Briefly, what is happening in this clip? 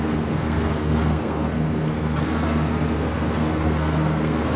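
A ferry's engine running with a steady low drone, over the rush of water and wind.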